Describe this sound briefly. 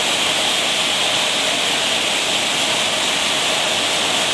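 Steady, even hiss of noise with no rhythm, strokes or separate events, unchanging throughout.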